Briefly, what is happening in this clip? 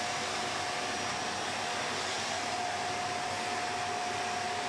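Vacuum cleaner running steadily while being pushed over the floor, an even rushing noise with a steady high hum from the motor.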